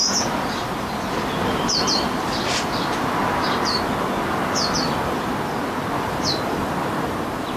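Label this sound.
bird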